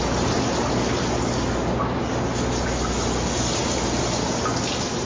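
Steady rush of running water, with a low hum beneath it; it cuts off abruptly just before the end.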